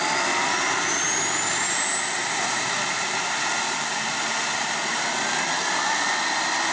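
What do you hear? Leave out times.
JetCat SPT 15 model turboprop engine running at full volume in a 1:2.5-scale PC-21 model.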